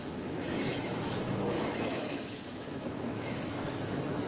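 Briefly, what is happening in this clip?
CSX double-stack intermodal train's loaded well cars rolling past close by: a loud, steady rumble and rattle of steel wheels on the rails, with a few brief high-pitched wheel squeals and some clacks over the rail joints.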